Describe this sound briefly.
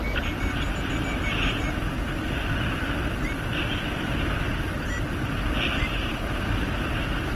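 Wind rushing and buffeting over the microphone, a steady low rush, with faint short high chirps scattered through it.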